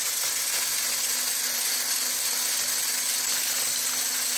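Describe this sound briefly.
Electric hand blender with a whisk attachment whirring as it beats eggs and sugar in a bowl.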